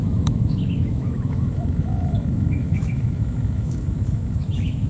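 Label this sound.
birds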